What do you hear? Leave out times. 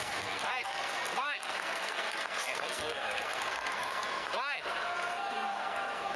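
Many voices talking at once in a large sports hall, with occasional thuds of feet landing and stamping on the carpeted competition mat.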